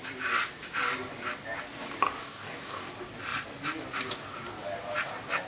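Razor strokes scraping through lathered beard stubble: a run of short, faint, scratchy strokes, about two or three a second.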